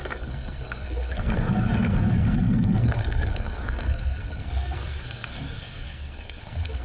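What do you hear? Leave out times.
Muffled underwater sound through a camera housing.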